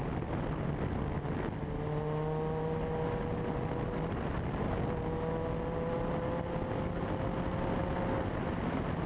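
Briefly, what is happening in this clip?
Vehicle engine running under heavy wind noise on the microphone, its pitch rising in a few long climbs as it speeds up.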